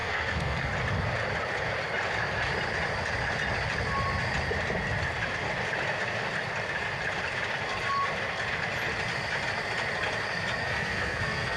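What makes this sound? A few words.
crossing bell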